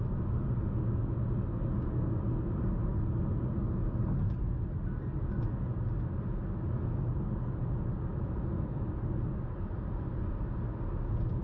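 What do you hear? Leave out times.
Steady low rumble of road and tyre noise heard inside the cabin of a Chevrolet Malibu 1.35T cruising at about 100 km/h on a motorway.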